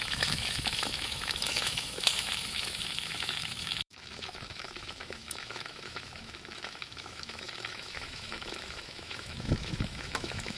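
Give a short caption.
Whole frogs deep-frying in hot oil in a metal wok, a steady sizzle with fine crackles.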